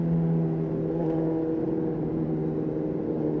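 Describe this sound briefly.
Honda CBR600RR's inline-four engine running through an aftermarket LeoVince exhaust under riding load, its note slowly rising and falling with the throttle.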